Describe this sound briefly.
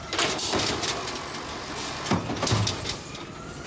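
Automated side-loader garbage truck working a row of carts: the engine revs up and falls back several times to drive the hydraulic arm, with sharp bangs of carts being handled and dumped, and hisses of the air brakes.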